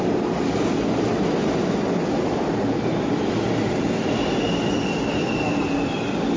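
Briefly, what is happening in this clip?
R46 subway train pulling into an underground station.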